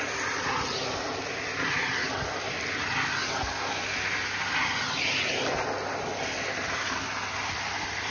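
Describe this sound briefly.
Shark PowerDetect Pet vacuum cleaner running with a steady whine and rush of suction, with brief crackles as grit and dust are sucked off the stair carpet.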